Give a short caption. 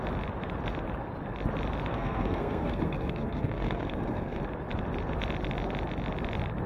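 Steady wind rush on a handlebar-mounted camera's microphone while the bicycle rides along a paved road.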